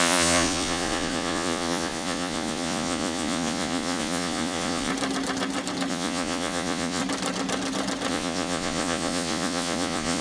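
Honda RC213V MotoGP race bike's V4 engine idling steadily.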